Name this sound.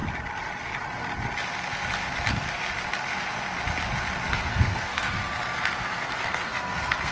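buzzing drone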